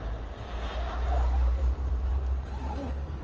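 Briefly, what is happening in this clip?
Absima Sherpa RC scale crawler driving slowly over a wooden board, its small electric drivetrain whirring, with occasional sharp clicks and knocks as the tyres and chassis work over the boards.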